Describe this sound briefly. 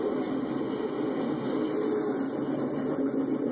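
Double-stack container freight cars rolling past close by: a loud, steady noise of steel wheels running on the rails.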